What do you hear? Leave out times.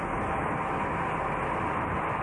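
Large cone exhaust fans of a closed broiler house running together, a loud, steady, unbroken drone with a faint hum.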